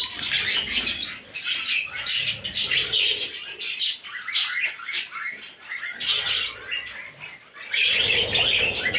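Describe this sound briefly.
Two male budgerigars warbling and chattering.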